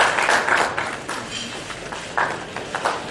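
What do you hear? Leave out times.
Audience applauding.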